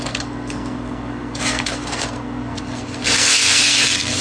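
Dry rice grains pouring through a paper funnel into a plastic bottle: a short, faint hiss about one and a half seconds in, then a louder rush of grains from about three seconds in until near the end. A steady low hum sits underneath.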